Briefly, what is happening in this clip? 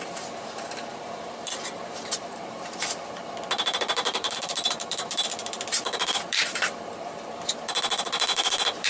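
Hand hammer striking white-hot steel on an anvil during a forge weld.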